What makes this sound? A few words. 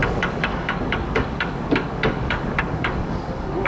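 fuel pump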